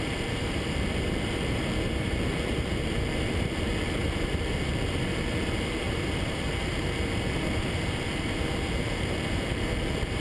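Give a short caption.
Electric motor and propeller of a foam FPV radio-controlled plane whining steadily, with wind rushing over the onboard camera.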